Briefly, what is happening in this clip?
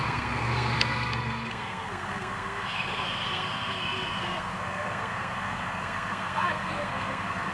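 Large farm tractors' diesel engines working under load while ploughing: a loud, steady low drone.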